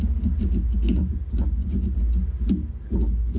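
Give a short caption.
Air compressor running with a steady low drone, under many small scratches and clicks of a metal pick scraping gunk from between the contacts of a seatbelt-buckle microswitch.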